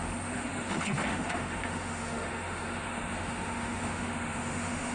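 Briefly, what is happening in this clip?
JCB 3DX backhoe loader's diesel engine running steadily as the backhoe digs.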